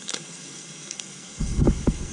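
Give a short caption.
Light clicks and rustles of a small metal can stove being handled and set up in grass, over a steady background hiss.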